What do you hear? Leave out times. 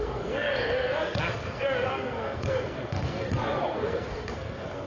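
Basketball bouncing and being dribbled on a hardwood gym floor in irregular thuds, with players' voices talking in the background.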